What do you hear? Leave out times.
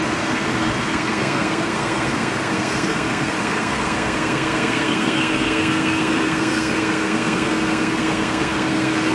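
Steady mechanical hum with a constant low tone over an even hiss.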